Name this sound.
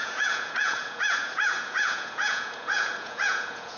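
bird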